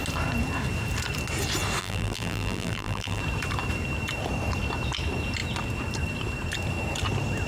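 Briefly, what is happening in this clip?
Close-up eating: a person biting and chewing a grilled chicken leg, with frequent irregular sharp clicks and crunches from the mouth. A steady high-pitched tone runs behind it throughout.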